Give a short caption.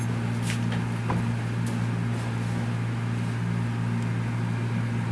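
A steady low hum throughout, with a few faint clicks and taps as the plastic legs of a tablet mount are slid and adjusted against a tablet's edges.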